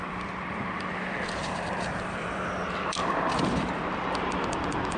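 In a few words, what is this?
fishing reel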